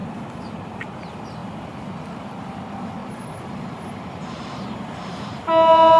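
Approaching passenger train sounding its two-tone horn about five and a half seconds in, a low note that steps up to a higher one, over a faint steady background rumble.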